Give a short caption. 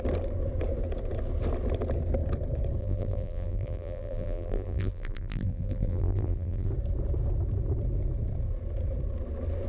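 Steady wind rumble on the camera microphone over a hardtail mountain bike rolling down a loose gravel trail, with tyre crunch and scattered knocks and rattles from the bike over rocks.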